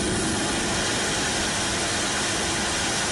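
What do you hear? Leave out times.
Toyota Innova's tuned 1KD turbodiesel engine pulling at highway speed, around 140 km/h, under heavy wind and road noise.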